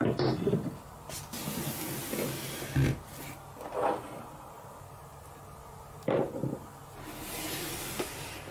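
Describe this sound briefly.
Wooden marble-run track pieces and wooden building blocks being handled and set in place: several wooden knocks.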